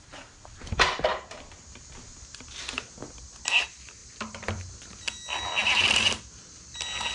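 Cordless drill set to low speed and reverse, run in two short bursts of about a second each near the end, backing bolts out. Before that, a few knocks and clicks of tools being handled.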